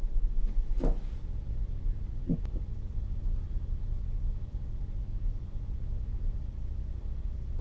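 A steady low rumble, with two faint soft knocks about a second and two seconds in as a plywood side panel is pressed into the glued lock miter joints of a hollow column.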